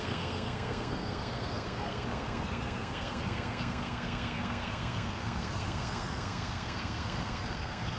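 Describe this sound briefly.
RC Sbach 3D model airplane making fast passes.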